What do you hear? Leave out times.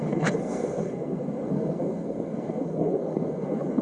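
Steady wash of sea waves on harbour rocks.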